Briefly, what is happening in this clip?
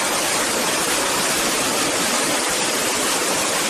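White water rushing steadily through a narrow rocky gorge and churning into a pool below.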